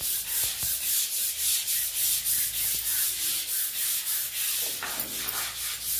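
A stiff brush scrubbing a tiled bathroom floor in quick back-and-forth strokes, about three a second, a steady rasping scrub.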